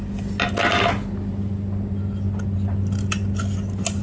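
Small glass leaf pieces being picked up and handled: a brief crackling crunch about a second in, then a few light, sharp clicks. A steady low hum runs underneath.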